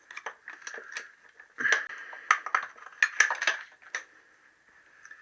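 Irregular light metallic clicks and taps of a hand and tools working fittings at the underside of a motorcycle carburettor, at the fuel banjo union.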